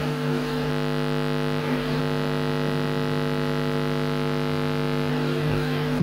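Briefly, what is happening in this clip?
Steady electrical mains hum in the chamber's audio feed.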